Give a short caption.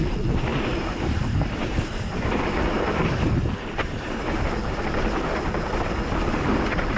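Wind rushing over the camera microphone mixed with the noise of a hardtail mountain bike ridden along dirt singletrack: tyres rolling on dirt and the bike knocking over bumps.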